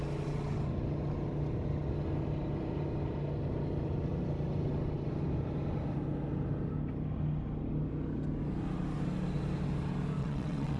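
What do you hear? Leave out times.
Engines of a mini skid steer loader and the small Briggs & Stratton-engined rough cut mower on its arms, running steadily together while the mower cuts through tall grass and brush.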